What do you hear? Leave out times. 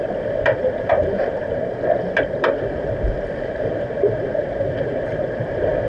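Muffled underwater pool sound recorded by a camera on the pool floor: a steady hiss of moving water.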